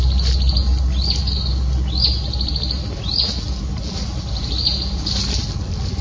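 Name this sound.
bird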